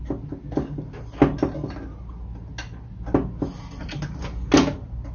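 Light metal clicks and knocks as a homemade tubular glow-plug tool is slid over the glow plug and seated in a diesel heater's finned metal housing, with a sharper knock near the end.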